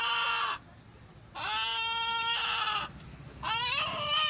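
Rooster, held in a man's hands, giving three long drawn-out calls of about a second each, with short pauses between; the calls are heard as sounding like 'Allah'.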